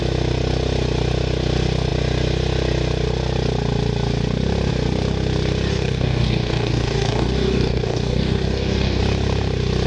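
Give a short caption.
ATV engine running steadily under load as the quad wades through a water-filled ditch.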